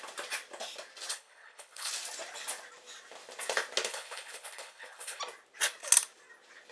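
Irregular scraping, rustling and tapping, as of a person moving about and handling things close by, with sharper knocks about three and a half and five and a half seconds in.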